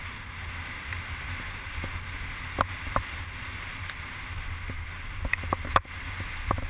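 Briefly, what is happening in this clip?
Mountain bike descending a dirt forest trail at speed: wind buffeting the camera microphone, tyres rolling over the dirt, and the bike rattling and clicking over the bumps.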